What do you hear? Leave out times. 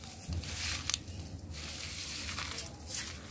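Rustling and crunching in dry grass and garden plants, in short uneven bursts.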